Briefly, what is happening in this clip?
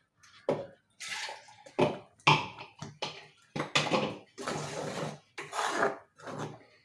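Wooden-handled ladle stirring a thick, wet coconut-and-curd mixture in an earthen clay pot: irregular squelching, sloshing strokes with the ladle scraping the pot's sides.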